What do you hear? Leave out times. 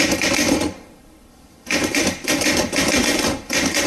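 Underwood 450 manual portable typewriter, built on the Olivetti Lettera 32 mechanism, being typed on briskly.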